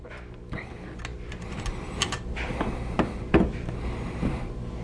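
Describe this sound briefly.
Aluminium foil tape crinkling and clicking in irregular small ticks as fingers press and smooth it over the joint of a cracked plastic bumper, over a faint low steady hum.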